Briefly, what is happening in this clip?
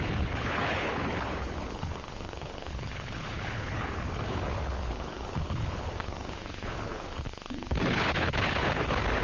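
Heavy fortress guns firing on an old film soundtrack.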